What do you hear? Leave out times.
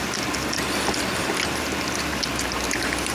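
Mother dog licking her newborn puppies: soft wet licking and smacking clicks.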